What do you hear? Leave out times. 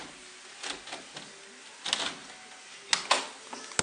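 Curtain fabric swishing and rustling several times as it is pushed aside.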